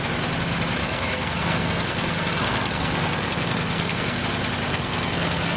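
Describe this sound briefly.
Stinson L-1's Lycoming R-680 nine-cylinder radial engine running steadily on the ground with the propeller turning.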